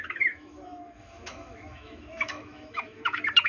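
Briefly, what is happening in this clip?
Yellow-vented bulbul (trucukan) singing.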